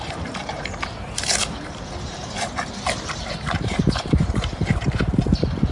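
Giant panda chewing bamboo: crisp crunching and crackling snaps, then from about halfway a run of dull, rhythmic chewing thuds, several a second, which are the loudest part.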